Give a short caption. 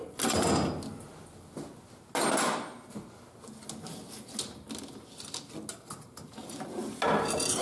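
Hand wrenches and a ratchet clicking and clinking in short irregular strokes on the brake booster and master cylinder hardware.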